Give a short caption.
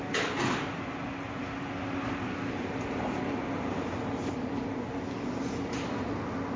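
Steady machine drone with a constant pitched hum from the stud-welding power equipment running on the steel deck.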